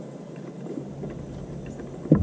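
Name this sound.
ambience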